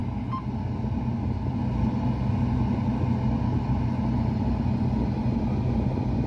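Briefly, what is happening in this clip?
Combine harvester running steadily, its engine heard from inside the closed cab as an even hum.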